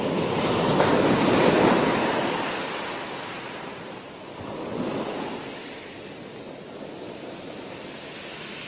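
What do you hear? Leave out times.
Ocean surf: waves washing ashore in a steady hiss.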